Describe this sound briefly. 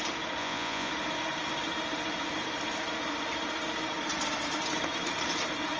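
Duplo 1060 paper collator with a folded-sheet feeder running: a steady motor hum with several held tones, over which comes an irregular rustling clatter of sheets being pulled through the feeder.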